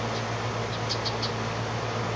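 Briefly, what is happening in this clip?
Steady low hum of an air conditioner running close to the nest boxes.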